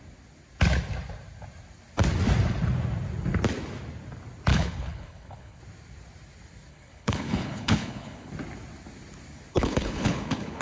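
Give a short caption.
Aerial fireworks shells bursting: sharp bangs, each with an echoing tail.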